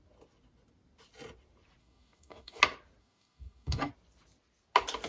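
Hands handling servo wires and plugging small connectors together on an RC crawler's wiring harness: scattered light clicks and rubbing, with one sharp click about three seconds in and a louder cluster of handling noise near the end.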